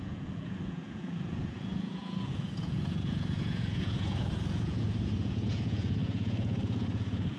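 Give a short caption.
Road traffic with motorcycles and scooters passing, engines running.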